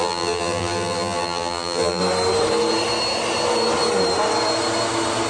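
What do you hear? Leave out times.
Upright bagless vacuum cleaner running steadily with a high whine over its drone.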